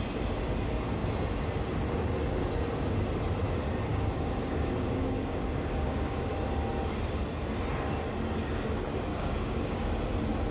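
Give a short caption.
Norfolk Southern freight train of multilevel autorack cars rolling past: a steady rumble of steel wheels on the rails.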